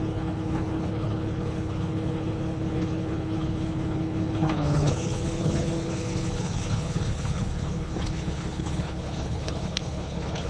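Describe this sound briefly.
Tow truck engine running steadily with a constant hum.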